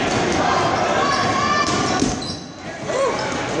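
Dodgeballs being thrown and bouncing off a gym floor amid players' voices, with sharp impacts a couple of seconds in.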